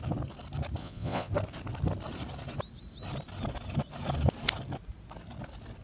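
Paint being stirred in a plastic roller tray with a wooden stirring stick: soft, irregular wet scraping and squelching against the tray, with one sharp click about three-quarters of the way through.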